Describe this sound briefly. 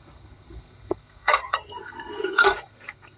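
Chewing of crisp-fried rice, with irregular clicks and taps of a metal spoon against a ceramic plate.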